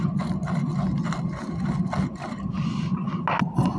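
Soldering iron tip scraped back and forth in a coiled brass-wire tip cleaner, a rapid scratchy rasping at about four or five strokes a second. Near the end come two sharp clicks in quick succession.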